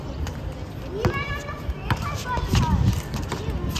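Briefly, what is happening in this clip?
A basketball bouncing on an outdoor court, giving irregular thuds, mixed with footsteps on the paved path. Faint voices can be heard in the background.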